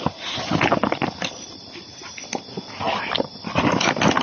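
Woven plastic sack rustling and crinkling as it is handled, with irregular clicks and crackles, busier near the end.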